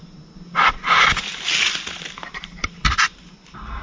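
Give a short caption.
Plastic packing strips and cardboard packaging rustling and crinkling as a cat rolls and paws in them.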